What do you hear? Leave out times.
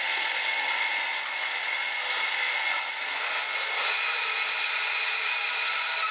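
Warco Super Mini Lathe running, its brushless motor giving a steady high whine while the tool takes a cut along an aluminium bar.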